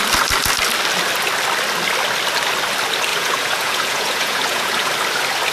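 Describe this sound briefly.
Water sloshing in a plastic gold pan as a test sample is panned.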